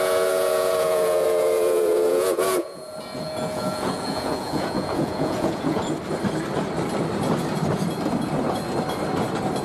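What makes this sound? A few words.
steam train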